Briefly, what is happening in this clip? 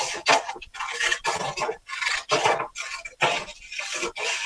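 Scissors cutting along a strip of paper.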